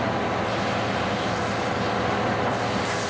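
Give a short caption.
Old sawmill machinery running steadily: the head saw spinning and the log carriage working.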